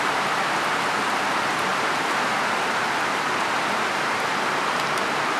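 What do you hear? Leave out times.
Heavy rain pouring down, a dense, steady hiss.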